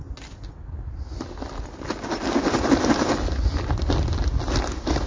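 Irregular rustling and scuffing of someone moving about on a garden bed, growing louder about two seconds in, over a low rumble.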